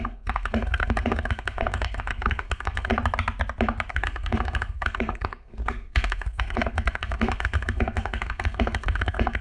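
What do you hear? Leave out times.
Continuous fast typing on a Royal Kludge RKG68 mechanical keyboard fitted with lubed Gateron Red linear switches and stock keycaps.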